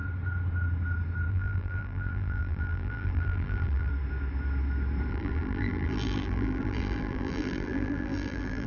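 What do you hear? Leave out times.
Diesel-electric locomotives G521 and VL356 passing with a deep engine rumble.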